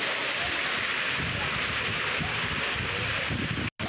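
Water from a tiered fountain splashing steadily into a pond, a dense even hiss, with low rumbling on the microphone from about one and a half seconds in. The sound drops out briefly just before the end.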